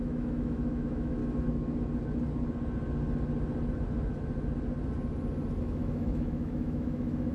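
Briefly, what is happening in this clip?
ADL Enviro 400 double-decker bus heard from on board while under way, its engine running at a fairly steady pitch under a constant rumble of road noise.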